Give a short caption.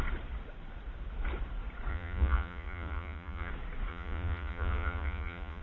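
Sea kayak under way.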